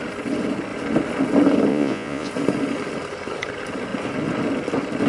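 Oxy-acetylene welding torch flame burning steadily on the metal: a continuous rushing hiss that swells and eases a little, with a couple of faint ticks in the middle.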